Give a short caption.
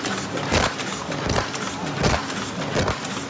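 Paper cup forming machine running at speed.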